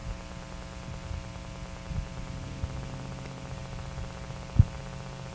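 Hot oil and chicken fat sizzling faintly in a skillet over a steady hum, with a few light knocks of a fork against pan and plate as browned chicken thighs are lifted out. The sharpest knock comes about four and a half seconds in.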